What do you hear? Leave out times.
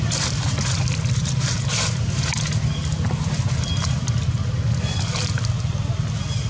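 Outdoor background with a steady low hum and scattered faint clicks.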